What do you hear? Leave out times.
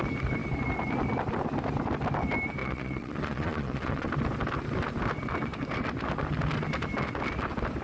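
RIB speedboat running at speed: a steady engine hum under heavy wind buffeting on the microphone.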